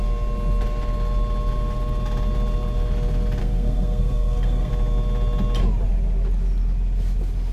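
A river cruiser's inboard engine running: a loud, low, steady rumble with a steady whine over it that slides down in pitch and fades about five and a half seconds in.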